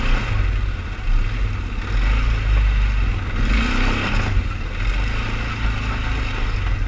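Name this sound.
ATV engine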